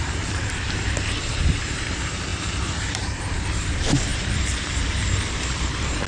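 Steady low rumble of outdoor noise on the microphone, with a few sharp clicks and a thump as a baitcasting rod and reel are handled through a cast; the loudest click comes near the end.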